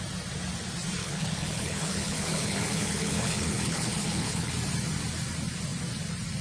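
A steady low engine rumble from a vehicle running nearby, with a hiss over it, swelling a little around the middle.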